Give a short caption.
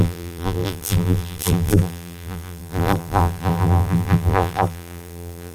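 Hamster gnawing a peanut in its shell.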